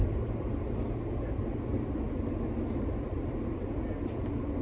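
New York City subway F train car running, heard from inside the car: a steady rumble with a sharp knock right at the start and a few faint clicks later on.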